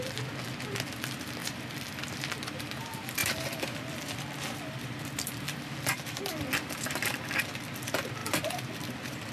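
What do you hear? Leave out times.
Paper and sticky tape being handled at a table: scattered crackles and sharp clicks of paper rustling and tape being worked off the roll.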